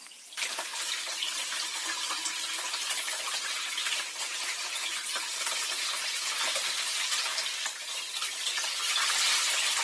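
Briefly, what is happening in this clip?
Flush water rushing out of a hose into a shower stall as a hydronic heating zone is purged of its old acidic antifreeze. A few clicks and knocks early on.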